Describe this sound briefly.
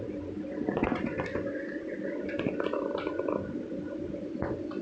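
Steady low equipment hum in a small room.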